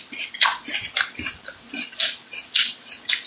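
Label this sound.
chewing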